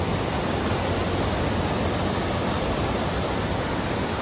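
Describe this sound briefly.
Steady rush of a fast mountain stream tumbling over rocks.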